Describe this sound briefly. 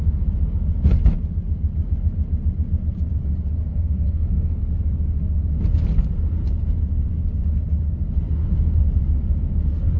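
Steady low rumble of a Hyundai Starex camper van driving, heard from inside its cabin, with a few brief louder bumps.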